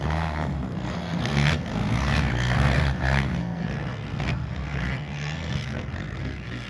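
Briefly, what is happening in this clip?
Race quads' engines revving hard as they go by, pitch rising and falling with the throttle.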